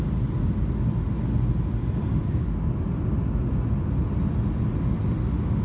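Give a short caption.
Steady cabin noise of a jet airliner on its landing approach with the flaps down: a loud, even, low rumble of engines and rushing air, with a faint thin steady tone above it.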